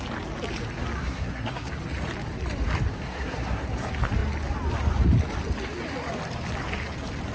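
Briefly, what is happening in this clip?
Outdoor ambience with a steady low wind rumble on the microphone and faint voices of people in the distance.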